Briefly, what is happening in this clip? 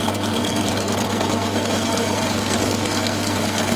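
Bench pillar drill (drill press) motor running steadily while it drills small pilot holes into a strip of wood.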